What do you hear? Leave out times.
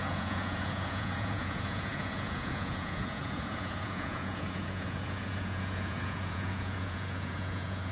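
Kubota rice combine harvester running steadily as it cuts and threshes rice: a constant low diesel engine hum with the whir of the threshing machinery over it.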